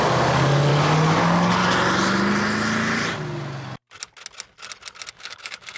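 A vehicle engine accelerating, its pitch rising steadily under a loud rushing noise; it cuts off suddenly about three and a half seconds in. A rapid run of typewriter-like key clicks follows.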